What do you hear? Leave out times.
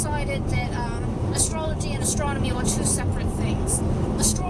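A woman talking over steady road and engine noise inside a moving car's cabin.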